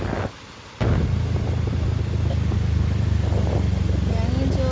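A motor vehicle's engine running steadily while driving, heard as a low hum with road noise. It drops out briefly about half a second in, then comes back. A voice begins near the end.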